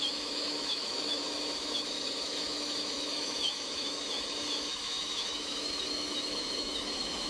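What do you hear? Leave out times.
Hydraulic pump of an RC model tipper semi-trailer whining as it raises the loaded dump body, its pitch wavering up and down, over a steady hum.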